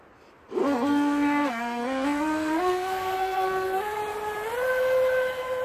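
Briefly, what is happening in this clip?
RC jet boat's motor whining.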